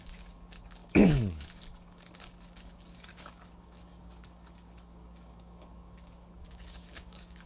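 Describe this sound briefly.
Trading-card packs being torn open and cards handled.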